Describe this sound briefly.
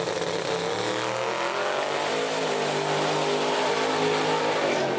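Several cars' engines revving hard at the drag strip, each held at high revs with the pitch sliding up and down.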